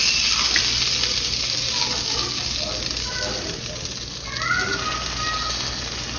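Pancake batter sizzling on a hot griddle as it is squeezed out of a squeeze bottle: a steady frying hiss that eases off a little over the seconds.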